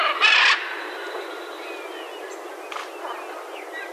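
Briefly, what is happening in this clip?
Blue-and-yellow macaw squawking.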